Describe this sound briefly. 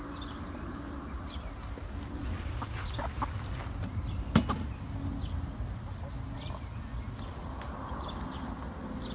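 Domestic hens clucking softly as they forage, over a low steady rumble, with a few sharp clicks.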